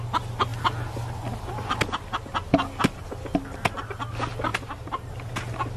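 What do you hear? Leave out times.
Backyard chickens clucking in short, scattered notes.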